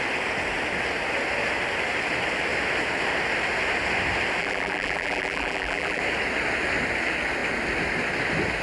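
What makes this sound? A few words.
applause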